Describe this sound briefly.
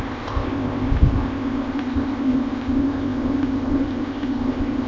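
A bicycle riding along on pavement: a steady tyre hum that creeps slightly higher in pitch as the bike goes, over wind buffeting the microphone in irregular low gusts.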